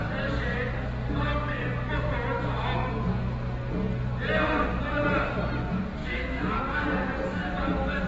Ketagalan Boulevard, Taipei City - Protest
Protest marchers prepared to move to other government departments, Sony PCM D50 + Soundman OKM II
Zhongzheng District, Taipei City, Taiwan, 18 August 2013